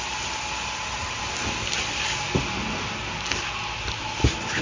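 Plastic wrap and cardboard boxes rustling and scraping as they are handled, with a couple of light knocks, over a steady hiss.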